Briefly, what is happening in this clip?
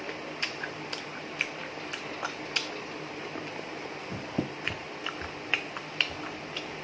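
Chewing on crispy chicharong bulaklak (deep-fried pork mesentery) with rice: scattered short, sharp crunches at an uneven pace over a faint steady hum.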